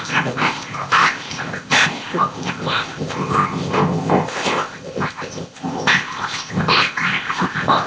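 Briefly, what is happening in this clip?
Two French Bulldog puppies play-fighting, making short dog vocal sounds in irregular bursts.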